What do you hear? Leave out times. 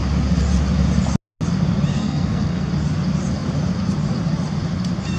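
Steady low rumbling outdoor background noise.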